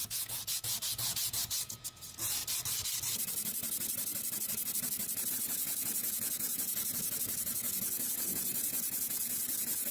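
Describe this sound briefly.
Sandpaper rubbed by hand back and forth over the rust-pitted steel blade of an antique butcher's cleaver in fast scraping strokes, to take off the rust, with two short pauses.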